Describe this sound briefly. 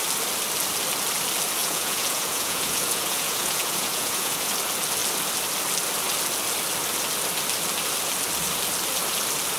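Steady rain falling: an even hiss of countless drops that holds at one level throughout.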